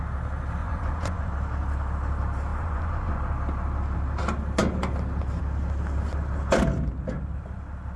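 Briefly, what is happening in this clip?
International rescue truck's diesel engine idling with a steady low hum.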